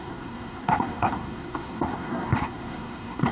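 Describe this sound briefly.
Sharp slaps of a volleyball being hit, about six scattered through.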